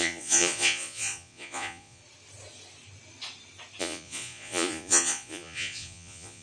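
Metal utensil clattering and scraping against a metal kadai holding cauliflower stalks, leaves and hot water, in two bursts of quick clinks.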